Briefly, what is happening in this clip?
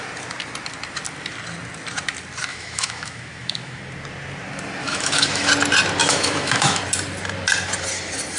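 Small metallic clicks, taps and scrapes as a 2.5-inch SSD in its metal drive bracket is handled and fitted into a laptop's drive bay with a small screwdriver.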